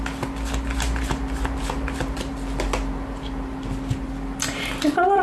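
Tarot cards being shuffled and handled by hand: a run of quick, light card clicks. A faint steady hum sits underneath.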